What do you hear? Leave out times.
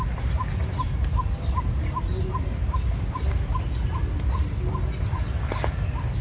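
Outdoor rural ambience.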